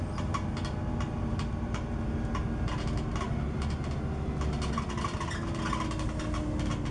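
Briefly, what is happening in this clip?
Volvo B7TL double-decker bus under way, heard from the upper deck. Its diesel engine drones steadily, its pitch slowly rising and falling with speed, over road noise, with frequent small clicks and rattles from the body and fittings.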